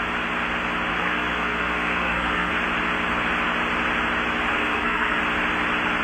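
Steady hiss with a low electrical hum: the background noise of an old broadcast recording's open audio channel, with no announcement.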